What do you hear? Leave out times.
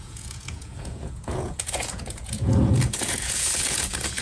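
Clear plastic seal strips being pulled and peeled off an iPad Air box.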